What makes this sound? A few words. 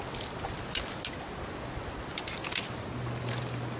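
tent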